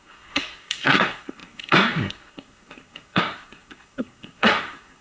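About five sharp knocks, each trailing off in a short scrape, from the plastic case and circuit board of a radio controller being handled and worked apart on a desk, with lighter clicks between them.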